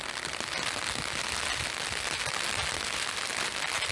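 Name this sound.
rain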